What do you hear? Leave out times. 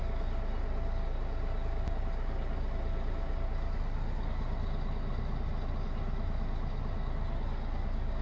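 MAN NG313 articulated city bus standing with its doors open, its MAN D2866 LUH24 six-cylinder diesel idling steadily, heard from inside the bus. A steady whine runs over the engine note.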